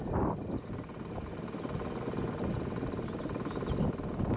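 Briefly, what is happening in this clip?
Steady wind rumble on the microphone, broken by sharp knocks and clatters from handling a caught pike in an aluminium boat.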